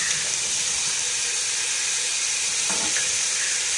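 Masala of tomatoes and peppers sizzling steadily in a steaming pot over a gas flame, an even hiss.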